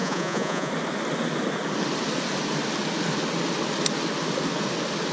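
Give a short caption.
Steady rushing of a river flowing over a shallow rocky riffle.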